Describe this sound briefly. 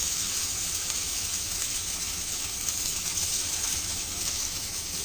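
Sago-and-potato tikkis sizzling in ghee on a hot flat griddle (tawa): a steady frying hiss that sets in as the first patty goes down and holds evenly.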